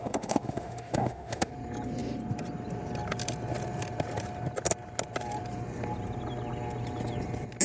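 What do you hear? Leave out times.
Septic aerator air pump running with a steady low hum.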